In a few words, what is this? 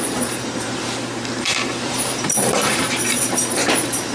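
tabletop taps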